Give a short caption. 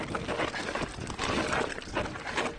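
Mondraker Crafty electric mountain bike ridden over rocky trail: tyres crunching and bumping over stones, with the chain and frame rattling in an uneven clatter that swells and eases.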